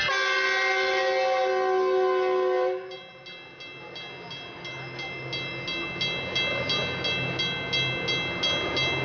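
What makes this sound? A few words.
train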